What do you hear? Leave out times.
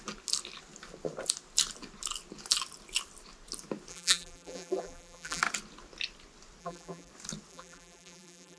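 A person eating close by: chewing and crunching food, with many small mouth clicks.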